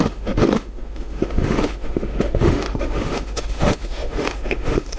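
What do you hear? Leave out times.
Soft, powdery frozen ice being bitten and chewed, a dense run of irregular crunches close to a clip-on microphone.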